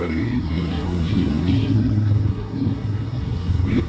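A steady low rumble, like a nearby motor vehicle, under a man's faint, murmured speech.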